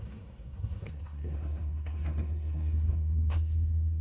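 Outdoor ambience of insects droning steadily, with a low steady hum coming in about a second in and a single sharp click near the end.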